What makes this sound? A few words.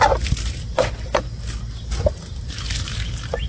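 knife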